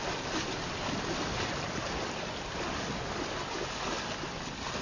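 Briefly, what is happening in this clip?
Fishing boat underway at sea: a steady rush of water along the hull and wind on the microphone, with occasional short splashes or gusts.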